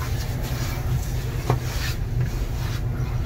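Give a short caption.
Hands rubbing aftershave balm into the skin and beard of the neck and face: a faint, soft rubbing over a steady low room hum.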